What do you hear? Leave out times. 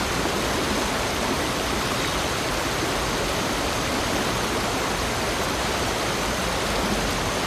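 Shallow river running over rocks and small riffles: a steady, even rush of water.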